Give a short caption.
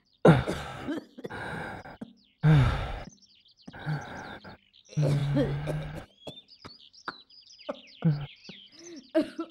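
Birds chirping and calling again and again in short rising and falling notes.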